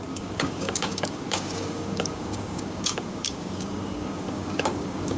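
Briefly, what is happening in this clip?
Snap-ring pliers and a steel snap ring clicking and scraping against the clutch pulley and nose of a Delphi V5 AC compressor as the ring is worked into its groove: scattered sharp metal clicks.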